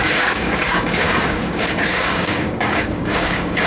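Hands tossing and rubbing cut pita pieces coated in an oil, cheese and herb mixture in a large bowl: a series of irregular rustling swishes, several a second.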